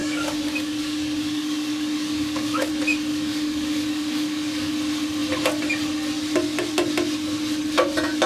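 Coffee beans dropping from the hopper into the hot drum of a Giesen drum coffee roaster and tumbling, a steady rushing that starts just after the beginning, over the roaster's constant motor hum. There are a few sharp clicks and knocks from about two and a half seconds in.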